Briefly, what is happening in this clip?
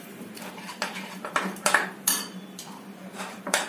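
A steel spoon stirring thick gram-flour batter in a glass bowl, with irregular clinks and scrapes of the spoon against the glass as water is worked into the batter to break up lumps.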